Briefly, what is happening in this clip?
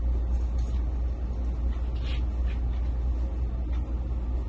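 A steady low rumble runs throughout.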